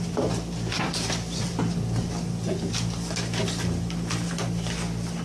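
Paper rustling and being shuffled, with scattered light clicks and knocks, over a steady low electrical hum.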